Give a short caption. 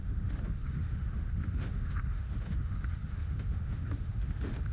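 Strong wind buffeting the microphone in a steady heavy rumble, over the hiss and irregular splashes of spray from an F16 Viper catamaran's hulls cutting through choppy water at speed.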